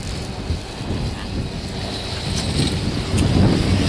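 Wind buffeting the microphone on a moving chairlift: a rough, low rushing noise that grows louder near the end.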